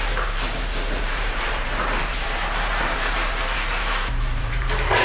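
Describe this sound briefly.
Sponge in a rubber-gloved hand scrubbing soapy tile and metal shower fixtures.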